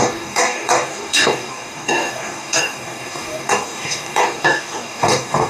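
Steel spoon knocking and scraping against a cooking pot while stirring minced meat: about a dozen irregular metallic clinks with brief ringing.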